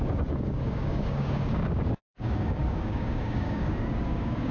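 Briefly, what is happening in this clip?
Motorboat engine running steadily at speed, its low hum shifting pitch slightly a few times, with wind buffeting the microphone.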